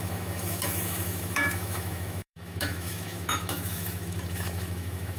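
A steel spoon stirring thin, watery curry gravy in a steel kadhai, scraping and knocking against the pan a few times, over a steady low hum. The sound cuts out for a moment about halfway through.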